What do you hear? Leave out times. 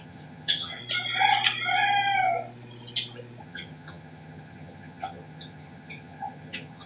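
Crunchy chewing of deep-fried pork intestine close to the microphone, a run of sharp crackles.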